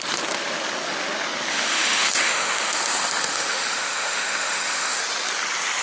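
Steady outdoor rushing noise with a few sharp clicks and taps from the phone being handled close to its microphone, the loudest about two seconds in.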